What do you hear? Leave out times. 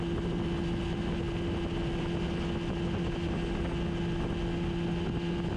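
A 1971 Evinrude Sportster 25 hp two-stroke outboard running hard at a steady high note.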